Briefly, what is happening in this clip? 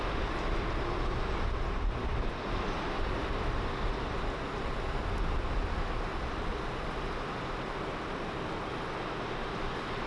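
Steady low engine rumble with a faint hum.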